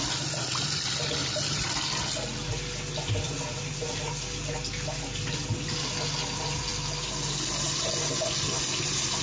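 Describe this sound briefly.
Kitchen tap running into a stainless steel sink while vegetables are rinsed by hand under the stream, with splashing water. A few dull knocks sound.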